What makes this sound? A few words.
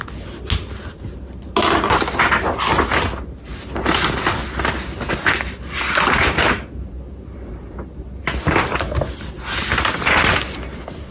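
handling noise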